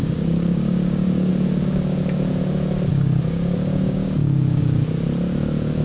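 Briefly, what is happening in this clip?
Vespa automatic scooter's rebuilt single-cylinder engine, still in its run-in period, running under way.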